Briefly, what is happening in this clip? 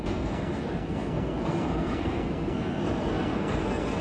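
R160B subway train pulling into the station and slowing to a stop.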